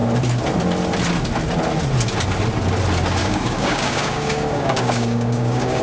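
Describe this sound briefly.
A rally car's engine at full throttle from inside the car, its pitch climbing through each gear and dropping at every shift, again and again. Gravel rattles against the underside throughout.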